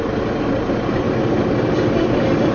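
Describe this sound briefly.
Mercedes-Benz Citaro bus heard from inside the passenger saloon: a steady diesel engine drone with body rattles and road noise as it drives.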